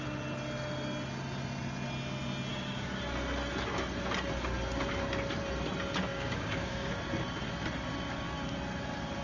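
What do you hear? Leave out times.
Komatsu PC100-5 crawler excavator's diesel engine running steadily under work.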